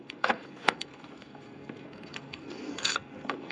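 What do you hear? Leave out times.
Scattered metallic clicks and knocks from a new stainless-steel shroud's T-ball terminal being seated in its fitting on an aluminium mast and its bolt tightened.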